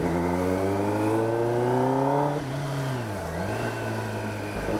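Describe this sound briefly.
Kawasaki ZX10R's inline-four engine running as the bike is ridden, its pitch shifting in steps.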